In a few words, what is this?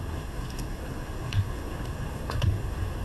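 lock pick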